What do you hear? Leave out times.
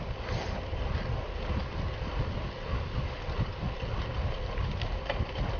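Wind rushing over the microphone of a moving road bike, over a steady low rumble from the tyres rolling on the path.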